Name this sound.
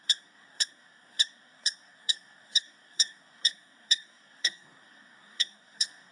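cockatiel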